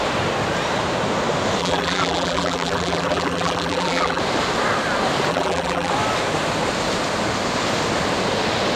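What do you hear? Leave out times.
Ocean surf breaking and washing up the sand in a steady, unbroken rush, with faint voices of bathers here and there.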